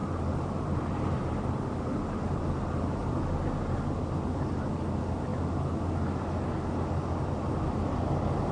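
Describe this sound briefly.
Two-car electric train creeping into the platform and standing there, with a steady low hum from its onboard equipment.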